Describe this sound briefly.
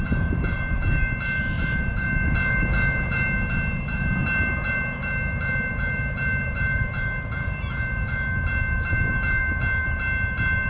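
Level-crossing warning bell dinging at a quick, even rate, over a steady low rumble of a train.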